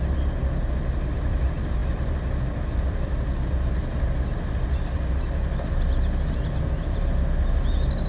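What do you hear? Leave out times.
Steady low rumble of idling vehicles stopped at an intersection, with a semi-truck waiting just ahead.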